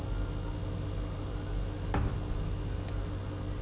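Steady low background hum, with one sharp click about two seconds in.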